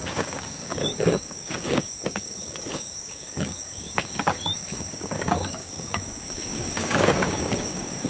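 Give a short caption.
Tropical forest insects keeping up a steady high-pitched drone.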